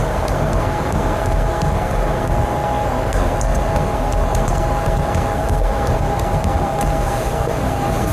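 Typing on a computer keyboard: irregular key clicks over a faint steady hum, with the typing stopping shortly before the end.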